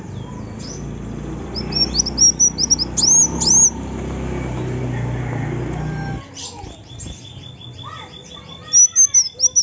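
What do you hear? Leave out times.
Female kolibri wulung (sunbird) calling.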